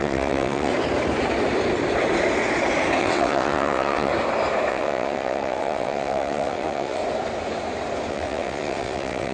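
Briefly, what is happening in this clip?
Empty ethanol tank cars of a freight train rolling past, their steel wheels running steadily on the rails.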